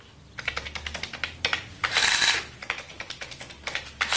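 Typing: a rapid run of key clicks, broken by two louder swishes, one about two seconds in and one near the end.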